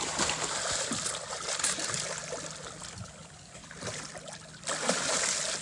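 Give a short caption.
A large tarpon thrashing at the surface beside a boat's hull.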